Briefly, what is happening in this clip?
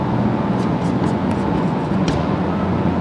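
Chalk tapping and scratching on a chalkboard in many short strokes as lines and letters are written, over steady room noise with a faint high steady tone.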